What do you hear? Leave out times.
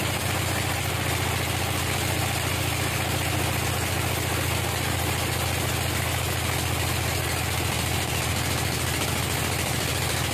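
Sawmill band saw running and cutting through a teak log: a steady machine drone with the hiss of the blade in the wood.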